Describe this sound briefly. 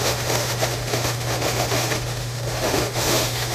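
Clear plastic packaging bag crinkling and rustling as hands open it and pull out the camera mount.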